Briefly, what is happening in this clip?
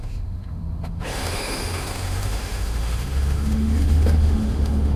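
The electric motor of a Tamiya TT-01D radio-controlled drift car whines, rising and falling in pitch as the throttle is worked, with short breaks.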